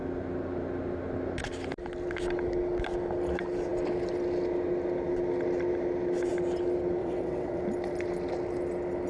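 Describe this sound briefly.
Electric trolling motor humming steadily.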